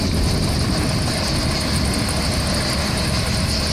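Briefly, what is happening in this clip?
Steady, high-pitched chirring of insects in the background, over a low, steady rumble.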